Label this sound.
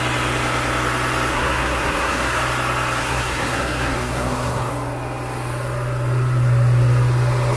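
car engine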